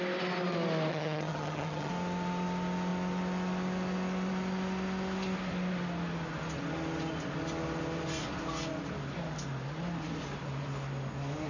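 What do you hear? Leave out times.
Mini Cooper S (R53) race car's supercharged four-cylinder engine under hard load. Its note climbs slowly in long pulls and drops back sharply several times.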